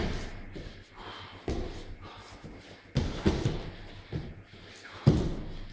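A wrestler's body landing on a foam wrestling mat during solo grappling drills: four heavy thuds about a second and a half apart, each trailing off.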